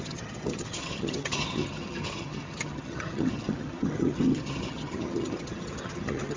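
A crowd of Humboldt penguins shuffling on wet concrete: scattered pattering taps and clicks of their feet, with a short cluster of low penguin grunts about four seconds in, the loudest part.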